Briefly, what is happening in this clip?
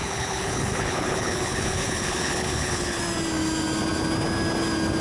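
SpeedyBee 35 FPV cinewhoop drone's brushless motors and ducted propellers whining steadily over a rushing airflow noise.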